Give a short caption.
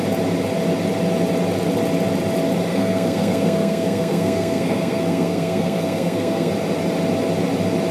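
A steady mechanical hum with a faint steady tone.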